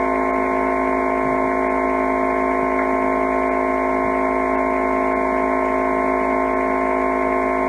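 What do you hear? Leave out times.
Steady electrical hum made of several constant tones, unchanging throughout, with no other sound.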